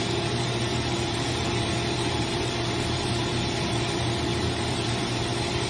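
Steady hum of a dog microbubble bath's pump running, with water rushing from the hand-held nozzle held under the water.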